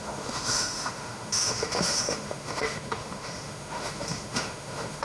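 Hand kneading crumbly glutinous rice flour dough in a stainless steel bowl: faint rubbing and scraping of dough against the metal, with a few soft knocks, the clearest about one and a half seconds in and near the end.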